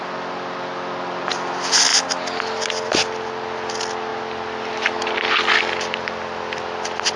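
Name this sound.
footsteps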